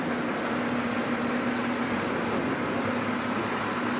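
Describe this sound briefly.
Garbage truck engine running steadily.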